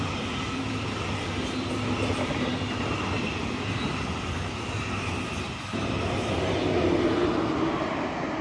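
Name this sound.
train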